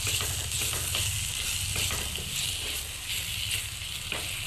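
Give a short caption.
Sliced onions and spice powders sizzling in a hot pan as a spatula stirs and scrapes them, with short scraping strokes here and there over a steady hiss. This is the onion-and-masala base being fried before water goes in. A steady low hum runs underneath.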